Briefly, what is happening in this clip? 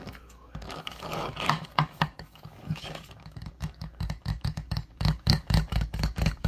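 Fingers scratching and rubbing over the plastic ball-tipped pins of a bamboo paddle hairbrush, making dense, fast scratchy clicks. In the later part they give way to quick, even tapping with the fingers on the brush's hollow wooden back.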